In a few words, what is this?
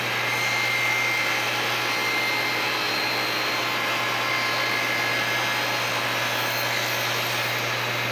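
table saw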